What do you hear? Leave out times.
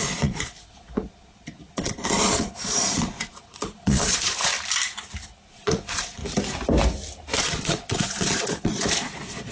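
Plastic shrink-wrap on a tablet box being cut with a blade and torn off, crinkling and rustling in irregular bursts.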